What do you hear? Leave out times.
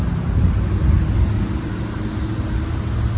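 A steady low rumble of outdoor background noise, with faint steady tones above it.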